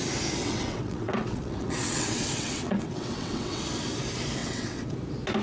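Felt-tip marker drawn across construction paper: faint scratchy rubbing in several long strokes, with a few brief ticks in between.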